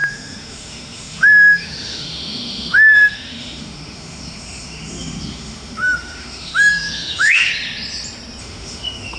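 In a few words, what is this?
quail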